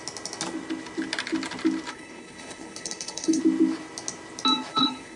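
Mac OS X built-in alert sounds played through the iMac G4's speakers as they are picked in the Sound preferences: clusters of short pitched blips, about four, then three, then two brighter ones, with quick clicking between them.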